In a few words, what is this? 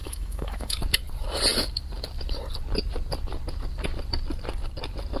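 chewing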